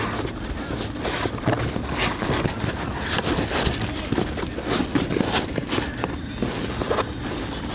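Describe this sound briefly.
Hands fitting a quilted faux-leather and coil-grass car floor mat into a footwell: rustling and rubbing of the mat.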